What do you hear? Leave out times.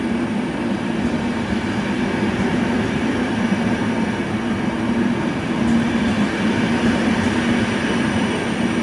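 Electric-hauled Intercity passenger train passing through at speed, its coaches rolling by with a steady, loud rumble of wheels on rails.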